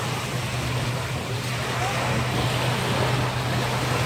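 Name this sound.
waves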